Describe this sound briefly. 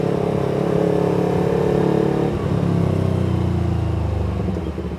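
Yamaha MT-25 parallel-twin engine running through an R9 H2 full-titanium aftermarket exhaust.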